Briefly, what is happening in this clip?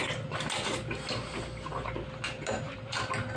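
Close-up eating sounds: a man chewing a mouthful of Korean fish cake, with a metal spoon clicking and clinking against a dish again and again.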